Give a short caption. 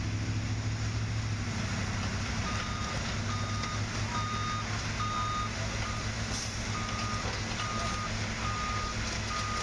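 Diesel engines of railroad track-maintenance machines running steadily.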